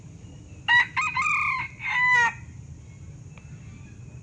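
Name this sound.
junglefowl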